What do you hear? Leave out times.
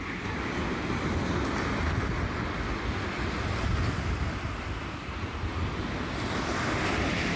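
Ocean surf breaking and washing up the shore, the level swelling and easing with each wave, with wind rumbling on the microphone.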